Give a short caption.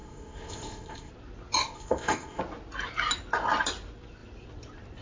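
Metal chopsticks and spoons clinking and tapping against ceramic rice and soup bowls during a meal.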